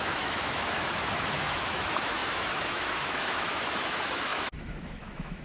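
Shallow creek water rushing over rocks, a steady hiss. It cuts off suddenly near the end, leaving a quieter background.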